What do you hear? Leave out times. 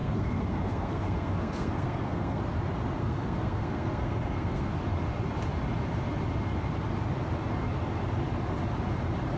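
Steady in-flight cabin roar of a Boeing 777-300ER airliner at cruise.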